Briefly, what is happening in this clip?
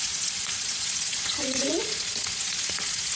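Boiled potato cubes sizzling steadily in hot oil in a non-stick frying pan over a high flame, with scattered small crackles.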